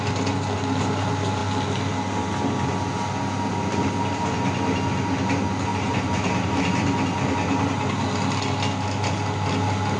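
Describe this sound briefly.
Electric meat grinder running steadily, its motor humming and its auger turning in a cast-metal hopper, with a continuous fine rattling and clicking.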